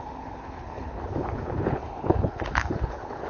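Wind buffeting the microphone over steady outdoor background noise, with a few soft knocks about two to three seconds in.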